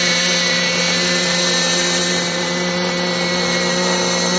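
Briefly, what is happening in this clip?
Radio-controlled tandem-rotor Chinook model helicopter running on the ground, its motor and rotors making a steady high whine.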